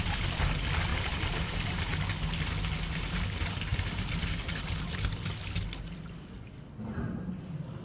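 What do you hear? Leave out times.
Flushed water rushing down a foam core PVC drain pipe, picked up right at the pipe wall.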